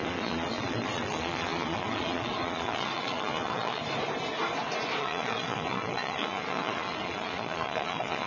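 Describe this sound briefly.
Loud, steady rumbling noise on a phone recording as a stone house is blown up with explosives and collapses in a cloud of dust; no single sharp blast stands out from the rumble.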